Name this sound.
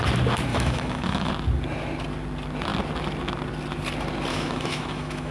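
electrical tape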